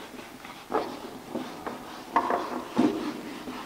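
Whiteboard duster wiping across a whiteboard, a few short separate rubbing strokes as the drawing is erased.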